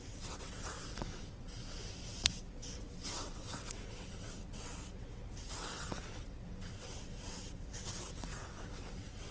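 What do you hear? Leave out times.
Fingers rubbing and turning a ball of yarn and pulling out its strand close to the microphone: soft, intermittent rustling swishes over a low steady hum.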